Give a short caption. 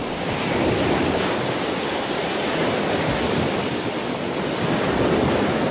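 Ocean surf.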